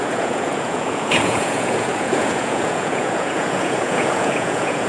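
Shallow river water running steadily over rocks, with one brief click about a second in.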